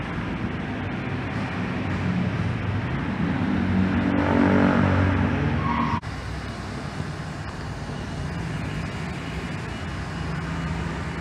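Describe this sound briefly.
Car engine and traffic noise.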